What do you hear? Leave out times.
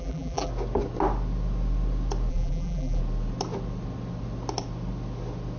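A handful of faint, scattered clicks from working a computer.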